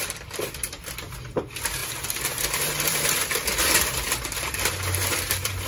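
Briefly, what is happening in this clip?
Packing paper rustling and crinkling as porcelain cups and saucers are unwrapped.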